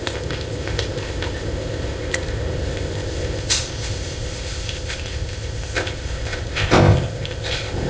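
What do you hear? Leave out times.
Cats licking and chewing soft wet food.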